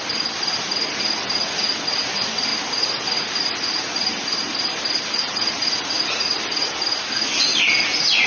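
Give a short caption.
Crickets chirping in a steady, evenly pulsing high trill over an even hiss of rain.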